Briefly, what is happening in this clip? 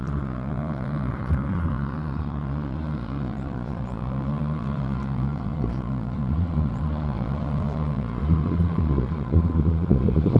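Diesel locomotives of an approaching freight train, a distant engine drone that grows slowly louder, with wind buffeting the microphone.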